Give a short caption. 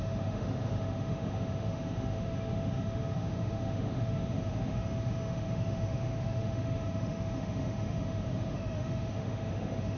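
Helicopter heard from on board: the engine and rotor give a steady drone with a constant whine above it, unchanging throughout.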